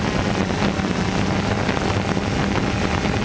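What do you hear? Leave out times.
DJI Phantom 2 quadcopter's four electric motors and propellers running steadily at a hover, a loud even hum heard from the drone's own mounted camera.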